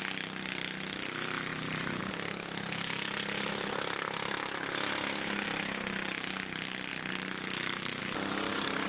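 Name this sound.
race car engine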